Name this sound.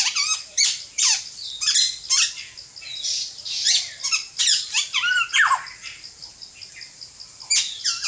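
oriole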